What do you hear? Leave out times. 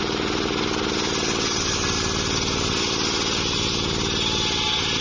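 Engine-driven homemade circular sawmill running steadily, its large blade ripping lengthwise through a waru (sea hibiscus) log. The cutting hiss over the engine swells and eases several times as the log is pushed through.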